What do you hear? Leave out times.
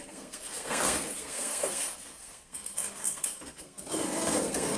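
Camouflage padded rifle bag being handled: fabric rustling and a zipper being worked, in several short rasping bursts.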